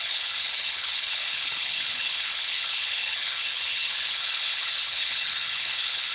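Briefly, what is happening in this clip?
A sailboat's engine and propeller heard underwater through a hydrophone: a steady mechanical rushing noise with several high tones held steady through it, no deep rumble and no change in level.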